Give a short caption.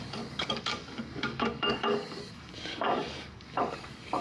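Irregular metal clinks and knocks as steel nuts and dished self-aligning washers are fitted by hand onto the clamp bolts under a lathe tailstock's base.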